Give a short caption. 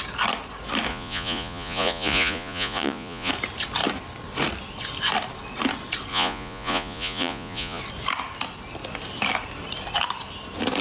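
Clear, hard ice being bitten and chewed close to the microphone.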